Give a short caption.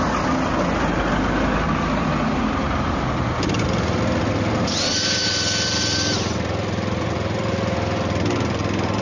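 Steady engine-like drone of a miniature DIY tractor running as it pulls a spring-tine cultivator through sand.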